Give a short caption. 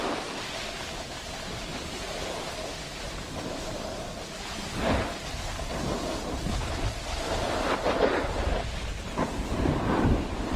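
Snowboard sliding over hard-packed, tracked piste snow, its base and edges scraping and hissing, with wind buffeting the GoPro's microphone.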